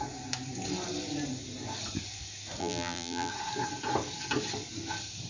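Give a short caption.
Cumin seeds sizzling and crackling in hot ghee in a kadhai, stirred with a wooden spatula. The seeds are left to crackle well, the stage of tempering before the next ingredients go in.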